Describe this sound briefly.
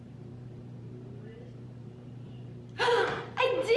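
A girl's voice.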